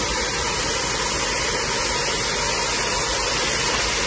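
Hot oil with mustard seeds sizzling steadily in a frying pan as grated carrot is tipped in.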